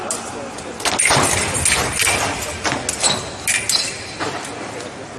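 Foil fencers' footwork on the piste: an irregular run of sharp taps and stamps starting about a second in, with a few brief metallic rings of the blades meeting.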